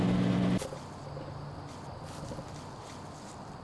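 Homemade microwave cannon's transformer and magnetron running with a loud, steady low mains hum, which cuts off suddenly with a click less than a second in as it is switched off. Quiet outdoor background follows.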